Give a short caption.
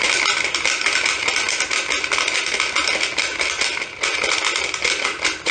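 Plastic toy washing machine's side crank being turned, its gears clicking and rattling fast and steadily as the drum spins, mixing juice powder into water.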